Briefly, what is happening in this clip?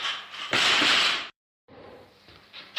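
Loaded barbell with bumper plates and the lifter's feet striking the wooden platform during repeated snatches.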